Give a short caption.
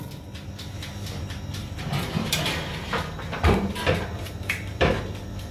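A baking tray is slid into a countertop oven and its glass door is shut: a few light metallic clicks and knocks.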